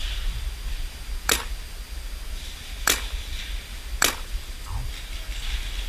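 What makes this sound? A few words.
paintball marker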